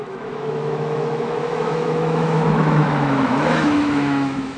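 Ferrari rally car's engine coming up the stage at speed, a steady note growing louder as it approaches. Its pitch drops around three and a half seconds in as the car passes.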